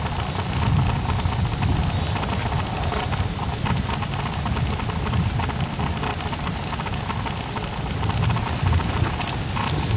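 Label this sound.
insect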